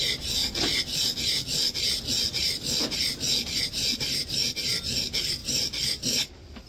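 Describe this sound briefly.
Steel scrub plane iron rubbed back and forth on a coarse Norton oilstone: rapid, rhythmic scraping strokes as the cambered bevel is honed.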